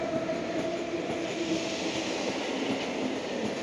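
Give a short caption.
ET41 twin-section electric locomotive sounding its horn.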